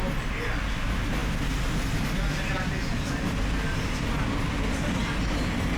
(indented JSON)
{
  "title": "Athen, Moschato - metro ride on train line 1",
  "date": "2016-04-05 21:40:00",
  "description": "metro train soundscape on line 1\n(Sony PCM D50, Primo EM172)",
  "latitude": "37.95",
  "longitude": "23.68",
  "altitude": "8",
  "timezone": "Europe/Athens"
}